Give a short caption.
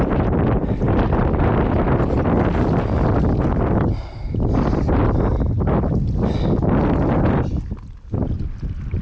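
Wind buffeting the microphone.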